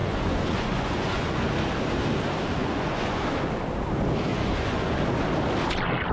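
Ocean surf with strong wind buffeting the microphone, a steady loud rushing. About six seconds in the high hiss drops away abruptly.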